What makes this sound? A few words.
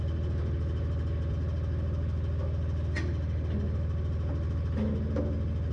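engine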